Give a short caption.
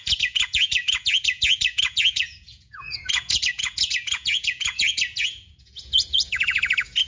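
A caged black-winged starling singing.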